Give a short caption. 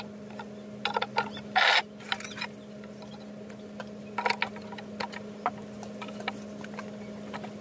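Porous volcanic rock pieces being handled and set onto a sand-strewn stone slab: irregular clicks, knocks and gritty scrapes of rock on rock and on sand.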